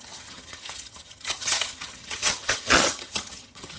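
Plastic wrapping crinkling in irregular bursts as it is pulled off a Christmas bauble by hand, loudest about three seconds in.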